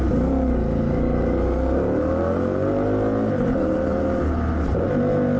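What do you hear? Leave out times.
CFMoto 450SR motorcycle's parallel-twin engine revving, its pitch rising and falling several times.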